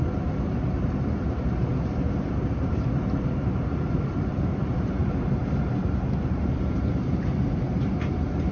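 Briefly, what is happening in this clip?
Steady low rumble of an Airbus A380's passenger cabin in flight, engine and airflow noise.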